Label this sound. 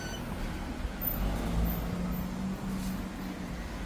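kitten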